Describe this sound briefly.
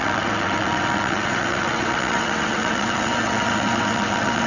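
Two Vossloh G 1206 diesel-hydraulic locomotives running slowly past at close range, their diesel engines giving a steady heavy drone with a high whine over it. The sound swells a little as each locomotive goes by.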